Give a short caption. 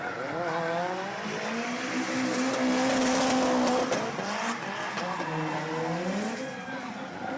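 A car drifting: its engine revs hard, rising and falling again and again, over tyre squeal and skidding.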